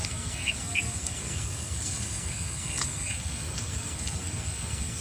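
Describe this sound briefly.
Open-air wetland ambience: a steady low wind rumble and a steady high-pitched insect drone.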